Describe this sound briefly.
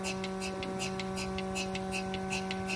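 Mini milking machine running with its teat cups on a cow's udder: a steady hum from the vacuum pump motor under fast, regular clicking from the pulsator.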